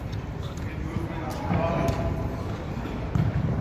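Futsal ball being kicked and bouncing on a hard indoor court, with two sharp knocks near the end, and players' voices in the background.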